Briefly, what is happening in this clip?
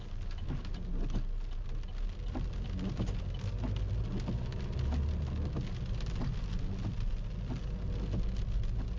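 Heavy rain drumming on a car's body and windscreen, dense and steady, over a continuous low rumble.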